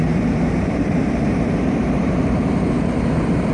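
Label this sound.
engine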